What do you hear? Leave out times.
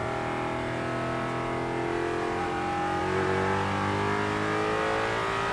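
Ford GT GT1 race car's Roush Yates 5.3-litre V8, heard from inside the cockpit, accelerating hard with its pitch climbing and breaking at each gear change.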